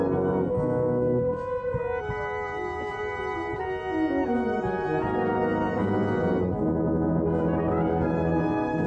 neoscenes: Anzac Day Salvation Army Band
Sydney NSW, Australia